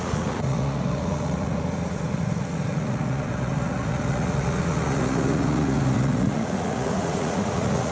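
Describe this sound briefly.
Heavy livestock trucks with trailers passing on a wet road: diesel engines running with a steady drone under the hiss of tyres on wet asphalt.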